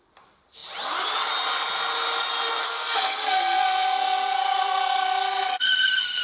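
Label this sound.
router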